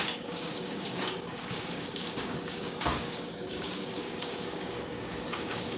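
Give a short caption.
Hands kneading and mixing ground chicken mince in a glass bowl: faint, irregular squishing.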